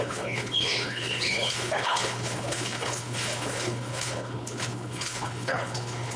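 Blue-and-gold macaw bathing in a sink under a running tap, beating its wet wings in a rapid, irregular series of flutters and splashes.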